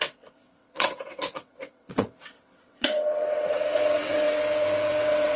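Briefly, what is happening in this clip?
Small metal clinks as the nut and washer go onto a bench grinder's spindle.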